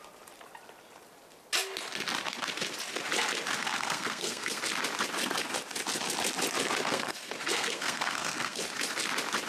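A single sharp shot about one and a half seconds in, followed by dense, rapid crackling and rustling.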